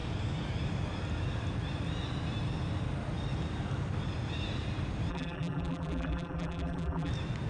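Outdoor ambience: a steady low rumble like wind on the microphone, under a string of short high chirps that repeat every half second to a second. A couple of faint clicks come near the end.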